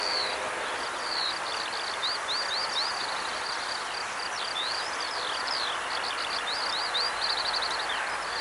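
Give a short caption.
Birds chirping and trilling in many short repeated calls over faint open-air background.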